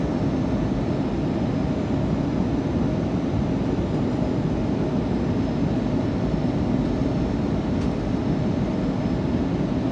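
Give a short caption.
Steady engine and airflow noise inside the passenger cabin of an Airbus A320 descending on approach to land, even and unchanging.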